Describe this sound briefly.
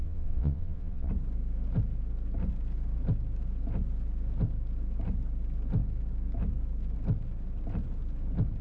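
Heavy rain drumming on a car's roof and windshield, heard from inside the cabin: many sharp drops over a low steady rumble.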